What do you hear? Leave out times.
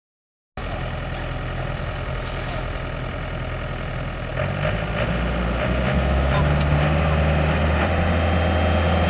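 Yanmar combine rice harvester's diesel engine running.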